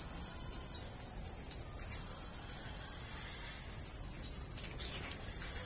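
Rural outdoor ambience: a steady, high-pitched insect drone with a few short bird chirps over it.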